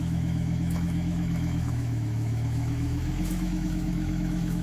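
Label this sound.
car engine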